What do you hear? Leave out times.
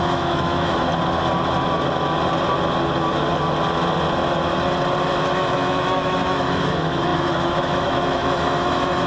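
Open-wheel dirt-track race car's engine at racing speed, heard from onboard, its pitch dropping off and climbing back as the throttle comes off and on through the turns, with other race cars' engines running close by.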